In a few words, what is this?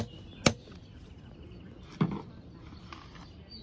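hand tool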